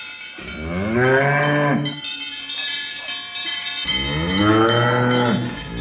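Dairy cows mooing: two long, low moos that rise and fall in pitch, the first about half a second in and the second about four seconds in, over a faint steady high ringing.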